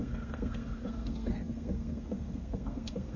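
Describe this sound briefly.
Steady low hum and rumble of a car cabin, with faint small clicks and mouth sounds of someone drinking from a glass bottle of cold brew coffee.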